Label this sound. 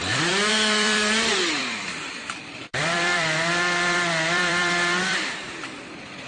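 chainsaw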